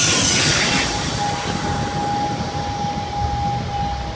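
LIAT ATR twin-engine turboprop airliner passing low overhead on landing and moving away. It is loudest in the first second, with a falling pitch, then fades to a steady whine over a low rumble.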